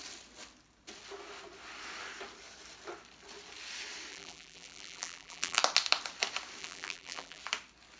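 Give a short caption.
Bubble wrap crinkling and rustling as it is pulled off and unwrapped by hand, coming in irregular bursts.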